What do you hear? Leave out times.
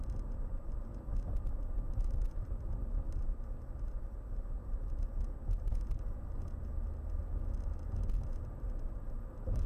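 Car driving along a road: steady low road and engine rumble heard from inside the car, with scattered light clicks and rattles.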